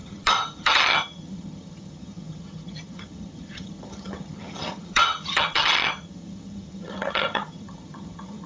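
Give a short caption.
Hand hammer striking a spring-steel knife on a steel anvil.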